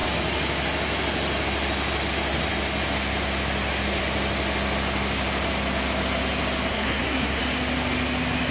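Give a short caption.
An engine running steadily, with scattered sharp knocks of hammers striking wood and metal wedges.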